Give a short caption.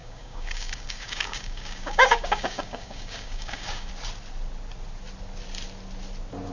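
Chicken clucking.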